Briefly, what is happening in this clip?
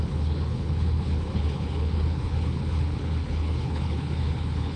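Dashmesh combine harvester running at work while harvesting: a loud, steady deep engine drone with mechanical noise over it, continuous throughout.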